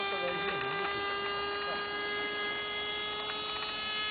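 Motor of a radio-controlled model plane flying overhead: a steady high-pitched drone that drifts slightly in pitch as the plane moves.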